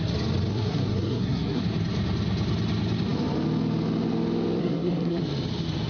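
A 1969 Camaro's twin-turbo engine running loud just after being started, its pitch rising from about three seconds in and dropping back shortly before the end, during a first-gear pull-off and hard stop to test the brakes.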